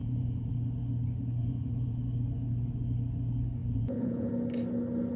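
A steady low hum with no speech over it. About four seconds in it switches abruptly to a higher steady tone.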